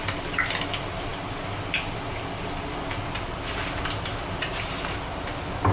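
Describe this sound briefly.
Hot oil crackling softly in a frying pan as small battered fish fry.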